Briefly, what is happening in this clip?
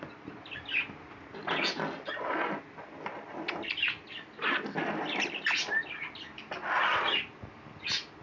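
Pet budgerigar chattering in a near-continuous run of quick chirps and warbles, with scattered sharp clicks mixed in.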